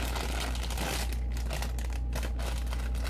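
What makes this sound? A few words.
packaging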